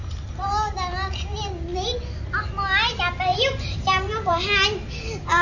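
A child's voice singing out wavering, sliding notes in short phrases, ending in one long held note near the end.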